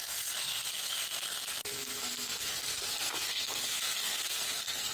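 Marinated fish pieces shallow-frying in hot oil in a pan: a steady sizzling hiss with a few spattering pops. The sound breaks off for an instant just under two seconds in.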